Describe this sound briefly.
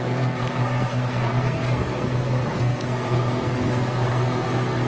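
Heavy diesel construction machinery running.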